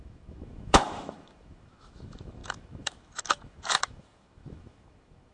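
A single close gunshot about half a second in, with a trailing echo, followed by a quick run of sharp clicks and knocks a couple of seconds later.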